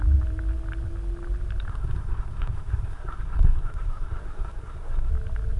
Jūrmala, Latvia, wavebreaker in river
geophone on concrete wavebreaker and hydrophone near it
21 July 2020, ~15:00